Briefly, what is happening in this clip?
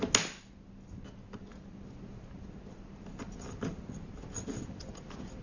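Wooden jigsaw puzzle pieces being handled and set down on a wooden tabletop.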